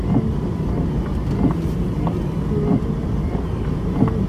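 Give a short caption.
A car driving slowly over wet tarmac, heard from inside the cabin: a steady low engine and tyre rumble with scattered faint ticks.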